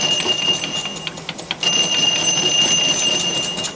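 Power hammer beating the steel head of an oil drum being sunk into a steel pan: fast, even blows with a steady high ringing tone over them. It runs for about a second, pauses briefly, then runs again until just before the end.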